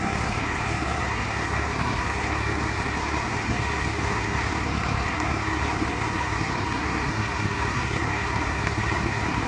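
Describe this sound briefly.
Komatsu PC71 excavator's diesel engine idling steadily.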